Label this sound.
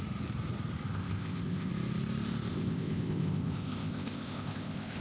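vehicle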